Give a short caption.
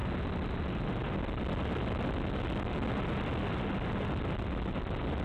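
Model airplane's propeller and motor, heard from a camera on board in flight.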